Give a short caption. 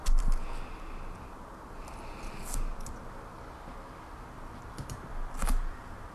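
A few scattered light clicks, about eight at irregular intervals, from computer mouse and keyboard use over quiet room tone.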